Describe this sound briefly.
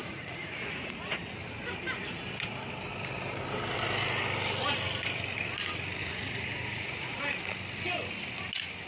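Rattan Arnis sticks clacking against each other in a partner striking drill.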